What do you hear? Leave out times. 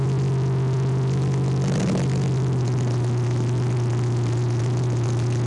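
A 400 cubic-inch small-block Chevy V8 with a Holley 750 four-barrel carburetor runs on an engine stand through open headers.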